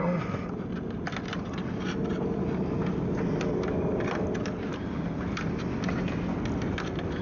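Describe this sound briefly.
A steady low mechanical hum under frequent short clicks and knocks, from wiring and parts being handled as wires are pulled through and fitted.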